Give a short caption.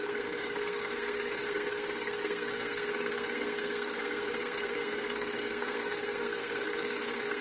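Film projector running with a steady motor hum at one unchanging pitch and a light mechanical chatter, even and unvarying throughout.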